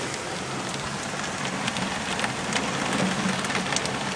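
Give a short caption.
Heavy rain falling steadily.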